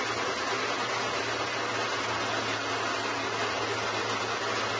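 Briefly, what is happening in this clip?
Horizontal band sawmill running steadily, its blade sawing through a large log: an even mechanical noise over a constant low hum.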